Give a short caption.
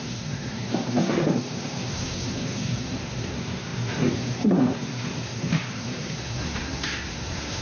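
Several short plastic knocks and clunks as the air intake duct and air filter box lid are pushed back into place and pressed down, over a steady background hum of workshop noise.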